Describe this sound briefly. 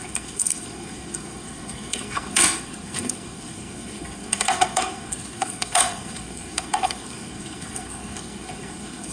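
Scattered, irregular sharp clicks and clacks of a Dual 1019 record changer being handled: its spindle swapped for a 45 rpm adapter spindle and 45 rpm singles loaded onto it.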